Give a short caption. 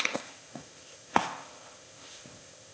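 Irregular thunks, knocks and scrapes as a leather work boot and metal caster wheels are handled on a steel workbench, over a low steady hum.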